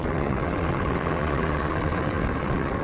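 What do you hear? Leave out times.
Versatile 150 four-wheel-drive tractor's diesel engine running steadily while its front loader pushes through a snow drift, the engine note shifting a couple of times as the load changes.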